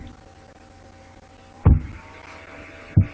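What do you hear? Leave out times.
Computer mouse button clicks.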